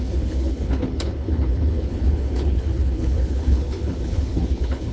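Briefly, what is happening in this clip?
Vintage tram running along the museum track, a steady low rumble with a few sharp clicks.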